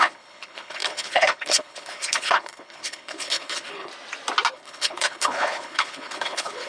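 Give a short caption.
Solid pine frames and panels being set down and handled on a wooden workbench: a string of irregular wooden knocks and clunks.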